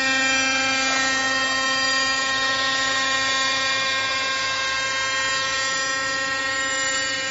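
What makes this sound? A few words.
RC helicopter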